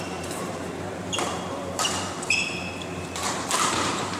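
Badminton rally: rackets striking the shuttlecock, sneakers squeaking briefly on the court floor several times, and footsteps, over a steady low hum in the hall.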